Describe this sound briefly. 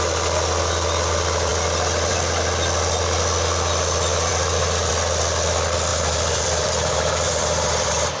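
Allis-Chalmers HD21A crawler dozer's diesel engine running hard and steady while the dozer pushes dirt.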